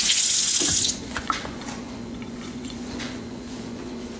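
Kitchen sink tap running and splashing, shut off about a second in; afterwards only a few faint handling clicks over a low steady hum.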